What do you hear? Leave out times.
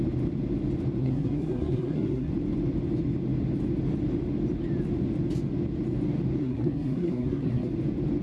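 Steady in-flight cabin noise of a Boeing 737-800, the CFM56 engines and rushing airflow heard inside the cabin as a loud, even low roar.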